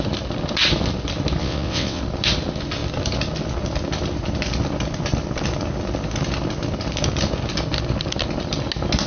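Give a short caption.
Fire crackling, with irregular sharp pops and snaps over a steady low rumble.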